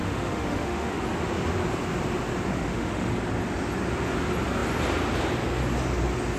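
Steady hum and rumbling noise of a CPTM electric multiple unit standing at a station platform, with no sharp events and no change in level.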